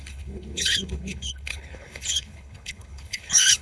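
A mouse caught in a serrated steel-jaw trap squeaking three times in high, wavering cries, the last one loudest near the end, with faint scattered clicks between them.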